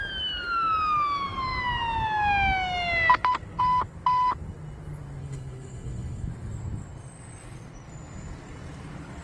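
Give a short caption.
Emergency vehicle siren: a wail falling and rising again.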